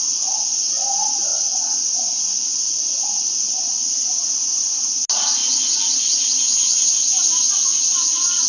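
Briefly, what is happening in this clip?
A steady, high-pitched insect drone, with faint voices of people in the background.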